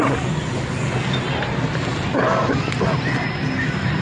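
A man laughing briefly at the start, then a short voice-like call about two and a half seconds in, over a low steady murmur.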